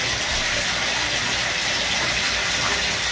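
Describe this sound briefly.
Tap water running steadily into a bathtub, an even rushing hiss that neither starts nor stops.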